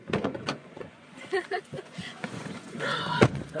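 Car door shutting with a thud, among several sharp clicks and knocks as people get into the car, and a gasp near the end.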